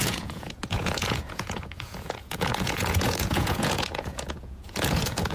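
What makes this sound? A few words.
plastic bag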